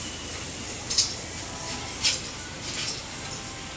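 Steady low background hiss with two short clicks, about a second and about two seconds in.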